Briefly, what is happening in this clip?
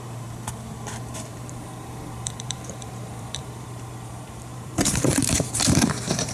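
Handling noise: scattered light ticks.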